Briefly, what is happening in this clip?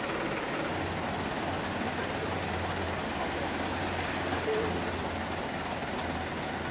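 Steady noise of road traffic and parked coaches' engines running.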